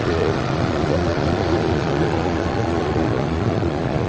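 A line of cars crawling past at walking pace, a steady engine and tyre hum, with the murmur of a crowd talking around them.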